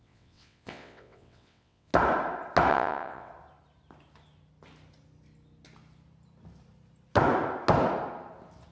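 Two pairs of heavy wooden thuds: the 4x4 crossbar being knocked down into the notch cut in the upright. The first pair comes about two seconds in and the second about seven seconds in, with the strikes in each pair about half a second apart. Each thud rings on briefly and echoes in the garage.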